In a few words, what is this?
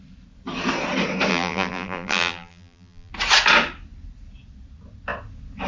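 scriber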